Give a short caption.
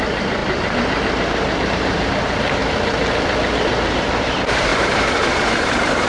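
Steady vehicle engine and traffic noise heard from inside a car creeping through a traffic jam.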